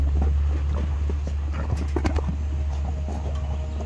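A horse moving close by, with a few soft knocks and scuffs of hooves and muzzle on straw over a steady low rumble.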